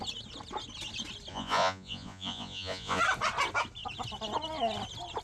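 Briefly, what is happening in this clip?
A brood of cheonggye (green-egg) chicks peeping constantly in a high, thin chorus, with their mother hen clucking among them.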